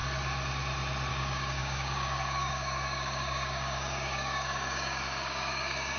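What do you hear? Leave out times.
Kubota diesel engine running steadily at idle.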